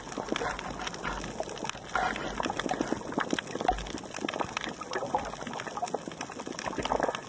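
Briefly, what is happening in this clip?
Underwater sound on a coral reef: a constant crackle of sharp clicks, with swells of rushing water noise now and then.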